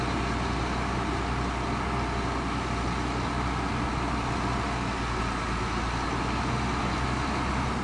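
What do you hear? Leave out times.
Heavy diesel engine of earthmoving machinery running steadily with a deep, even rumble.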